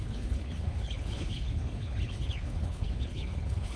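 A brood of young poultry in a heat-lamp brooder, peeping: many short, high peeps scattered over a steady low rumble.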